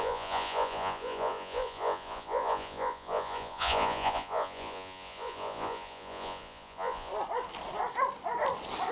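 Hunting dogs barking in quick, overlapping barks, baying at a shot wild boar they are holding at bay. A brief sharp knock about three and a half seconds in.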